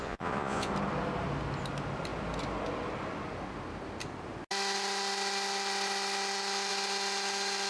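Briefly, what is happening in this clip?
Scratchy rubbing noise with light clicks from hand-working a small corn-cob ring.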